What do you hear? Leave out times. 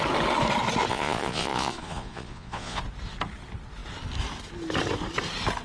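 Children's rough growling play noises over plastic toy trucks scraping and knocking in snow.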